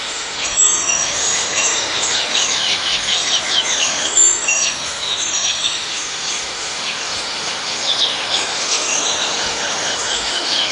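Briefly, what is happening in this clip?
Wind chimes ringing over a steady bed of outdoor ambience, with a few brighter chime strikes.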